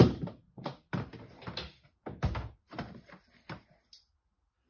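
Plastic lid of a clear storage tub being lifted and handled: an irregular run of knocks, scrapes and clatters of plastic against plastic, stopping about four seconds in.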